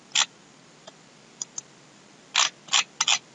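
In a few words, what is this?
computer keyboard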